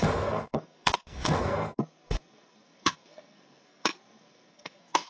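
Wooden beach rackets hitting the ball in a rally: sharp knocks roughly once a second. Two louder, longer noisy bursts come in the first two seconds.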